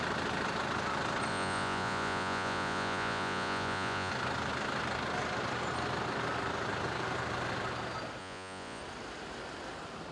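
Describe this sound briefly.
A motor vehicle running close by.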